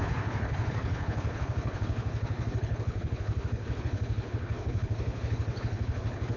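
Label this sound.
engine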